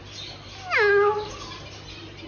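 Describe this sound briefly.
Hahn's macaw (red-shouldered mini macaw) calling.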